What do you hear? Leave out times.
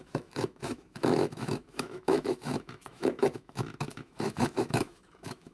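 Small folding wood saw of a Victorinox Swiss Army knife cutting through a block of wood with quick back-and-forth strokes, rasping in runs with brief pauses.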